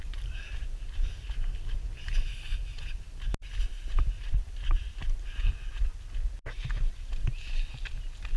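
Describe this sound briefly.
A runner's footfalls beating along a trail path at a running pace, under heavy low wind rumble and handling noise on a hand-held action camera's microphone.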